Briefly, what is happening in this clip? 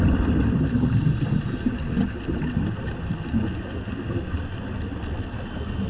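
Underwater sound of a scuba diver breathing on an open-circuit regulator.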